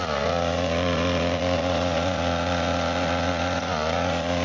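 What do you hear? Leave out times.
43cc two-stroke brushcutter running at high revs with a 2.8 mm nylon trimmer line cutting short grass.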